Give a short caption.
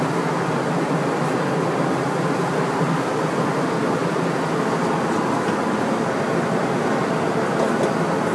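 Steady drone of an airliner cabin heard inside the lavatory.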